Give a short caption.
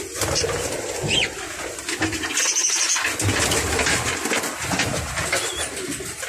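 Pigeons cooing in repeated low pulses, mixed with the busy high chirping of a flock of budgerigars.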